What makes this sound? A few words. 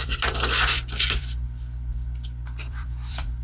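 watch handling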